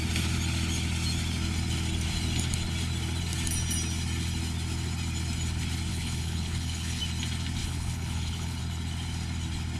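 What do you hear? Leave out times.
John Deere 3350 tractor's turbo diesel engine running steadily under load, pulling a John Deere 1590 seed drill through stubble.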